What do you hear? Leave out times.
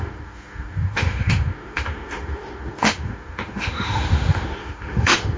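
Banbao plastic building bricks clicking as they are pressed onto a baseplate and handled: an irregular scatter of small sharp clicks.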